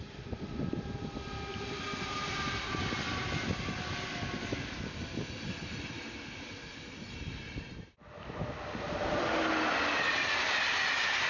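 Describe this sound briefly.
A ČD class 471 double-deck electric multiple unit passes at speed with wheels clattering on the rail joints and an electric whine that falls in pitch as it goes by. After a sudden cut, a locomotive-hauled passenger train passes louder, again with a falling whine, and fades as its coaches draw away.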